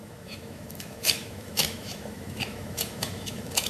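A stack of cardboard trading cards being thumbed through by hand: light, irregular clicks and snaps as the cards slide off one another, about seven in a few seconds.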